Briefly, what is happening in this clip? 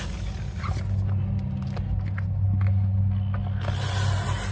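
Cordless drill with a scrub brush attachment running, its bristles rubbing and scraping over wet, soapy rubber floor mats.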